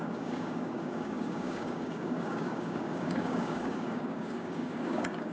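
Steady road noise from tyres on a wet, rain-soaked road, with rain and wind, heard from inside a moving vehicle; a single sharp click about four and a half seconds in.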